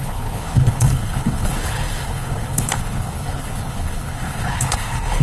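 A few scattered computer keyboard keystrokes and mouse clicks, some in quick pairs, over a low steady hum.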